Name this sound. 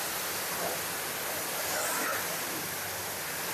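pressure washer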